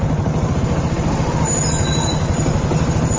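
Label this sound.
vehicle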